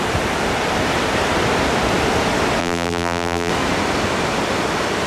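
Steady rushing of ocean surf, swelling slightly in the middle and easing off again.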